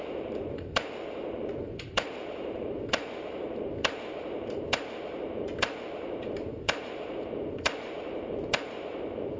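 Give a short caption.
A steady low hum with a few light clicks.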